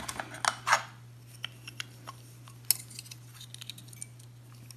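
Small metal knife parts and a bit driver being handled: a quick run of sharp clicks and taps in the first second, then scattered light ticks, over a steady low hum.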